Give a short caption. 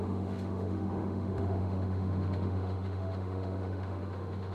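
A steady low mechanical drone, holding an even pitch and level throughout.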